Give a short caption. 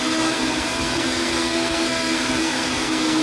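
High-speed Vitamix blender motor running at full speed, blending a full jar of fruit and greens into juice. It is a loud, steady whine over whooshing blade noise.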